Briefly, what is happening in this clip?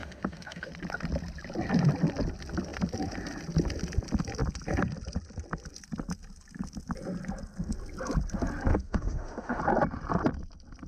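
Muffled water noise picked up by a camera underwater, with many sharp knocks and clicks from the diver's movements and gear.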